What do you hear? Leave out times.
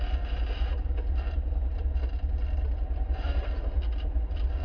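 An off-road side-by-side's engine running low and steady.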